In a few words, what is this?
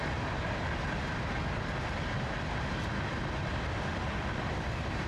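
freight train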